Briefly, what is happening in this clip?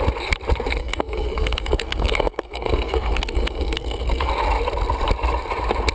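Mountain bike riding fast down a dirt trail, heard from a handlebar-mounted camera: a steady low wind rumble on the microphone, with the tyres on dirt and leaves and a constant clatter of the bike and camera mount over bumps.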